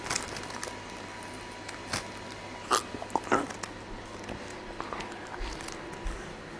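A person chewing a mouthful of raw wild rocket (arugula) leaves, with faint, irregular crunches and mouth clicks.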